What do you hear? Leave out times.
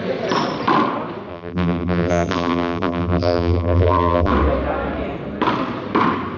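Handball rally in a walled court.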